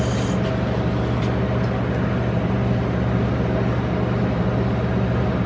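Steady low hum of a rolled-ice-cream machine's refrigeration compressor running under its cold plate, with a few faint clicks as a chocolate egg is handled.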